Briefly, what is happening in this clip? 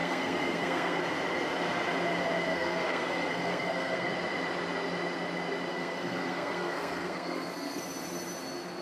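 São Paulo Metro Line 1 train running into an underground station and slowing. A quick series of wheel clicks over the rails comes first.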